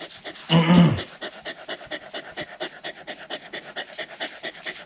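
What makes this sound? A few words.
dog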